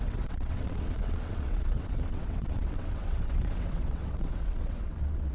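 An Elf minibus driving at speed on a highway: a loud, steady low rumble of engine, road and wind noise on the microphone.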